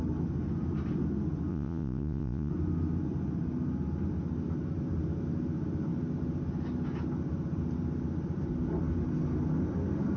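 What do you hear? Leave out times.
Diesel engine of a Cat 568 log loader running steadily, a low rumble heard from inside the operator's cab, with a few faint clicks.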